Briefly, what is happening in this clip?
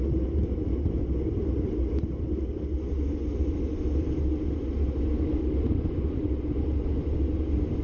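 Wind rushing over a bicycle-mounted camera's microphone on a fast road descent at about 35–40 mph, a steady loud rumble.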